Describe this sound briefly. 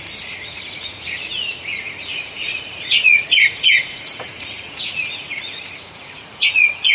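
Several songbirds calling at dawn, a chorus of short sharp chirps and quick trills in clusters over a faint steady hiss of the outdoors.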